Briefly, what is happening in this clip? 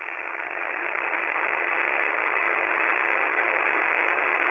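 Shortwave ham transceiver on 40-metre SSB receiving only band noise: a steady hiss, narrowed to the voice passband.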